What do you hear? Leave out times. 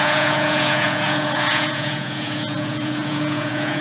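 GO Transit MP40PH-3C diesel locomotive's engine running with a steady drone as the train moves away, fading with distance.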